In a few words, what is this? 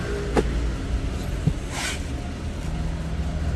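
spoon scooping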